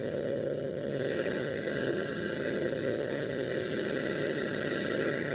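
Motorcycle engine running steadily at low speed, a fast, even pulsing with no gear changes or hard revving.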